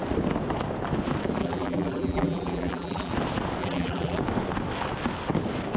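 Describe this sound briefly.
New Year's fireworks and firecrackers going off without a break: dense crackling and bangs, with short high falling whistles now and then.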